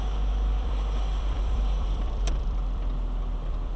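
Steady low rumble of a car driving slowly, heard from inside the cabin, with a single sharp click about two and a half seconds in.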